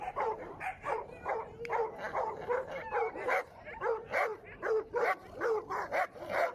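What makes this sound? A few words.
dog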